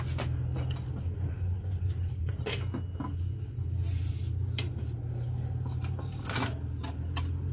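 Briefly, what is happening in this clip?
Scattered light clicks and knocks as a motorcycle front fender is handled and fitted against the fork and wheel, over a steady low hum.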